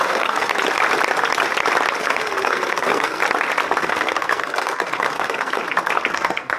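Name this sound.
crowd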